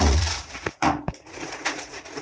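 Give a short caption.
Sponge scrubbing soapy ceramic wall tiles: a continuous wet rubbing.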